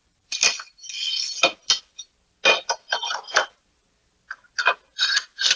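Light metal clinks, taps and scrapes as the transducer's adjustable metal rod is threaded through a hole in a steel mounting plate, with a few sharp clicks about once a second at first, then softer ones.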